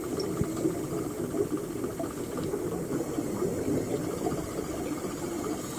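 Underwater sound of scuba divers' exhaled air bubbling steadily from their regulators, with scattered small clicks and crackles.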